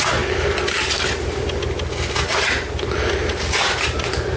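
A piece of cardboard being handled: four short, soft rustles and scrapes at uneven intervals, over a faint steady hum.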